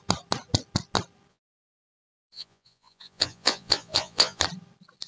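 Crisp clicks and crackles from fingers working a plastic lollipop wrapper: a run of about seven at roughly four a second, a pause of about two seconds, then six more.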